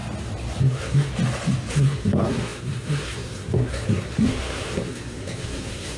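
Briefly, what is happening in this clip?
Tableware knocking now and then during a meal: plates and dishes being handled.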